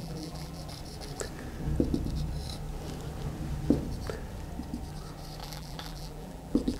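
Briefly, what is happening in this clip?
Marker pen drawing lines on a whiteboard: faint scratchy strokes and a few short taps.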